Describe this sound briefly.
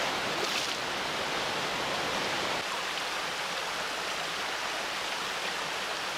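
River rapids rushing over rocks: a loud, steady hiss of whitewater.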